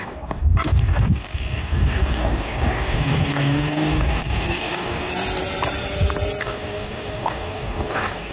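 Razor MX125 electric mini dirt bike's motor whining as it pulls away, its pitch rising slowly as the bike picks up speed. A knock and a brief low rumble come about a second in.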